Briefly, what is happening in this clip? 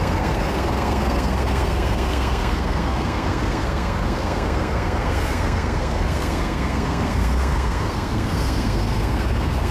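Road traffic: cars and buses running past with a steady low rumble.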